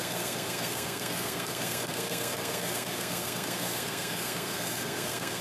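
Steady droning hum with a faint regular pulse running through it.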